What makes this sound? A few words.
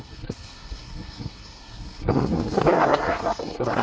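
microphone noise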